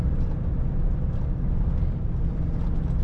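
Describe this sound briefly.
Volvo FH540 truck's 13-litre six-cylinder diesel running steadily under way, a continuous low hum over the rush of tyres on the road.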